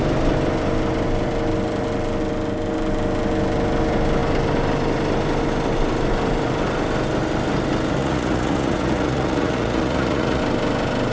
Binckhorst, Laak, The Netherlands - airco fans
airco machines recorded with sennheiser me-66 and computer
13 March 2012, 17:30